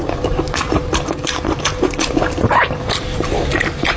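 Close-up wet chewing and lip-smacking as fatty braised pork is bitten and eaten, with many sharp, irregular mouth clicks several times a second.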